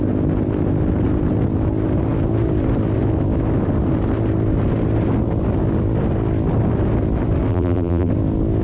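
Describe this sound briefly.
KXD 612 Pro pit bike's single-cylinder four-stroke engine running at steady throttle while riding off-road, with wind rushing over the microphone.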